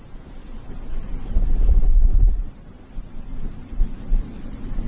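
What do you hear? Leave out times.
Meadow crickets chirring in a steady, high-pitched chorus.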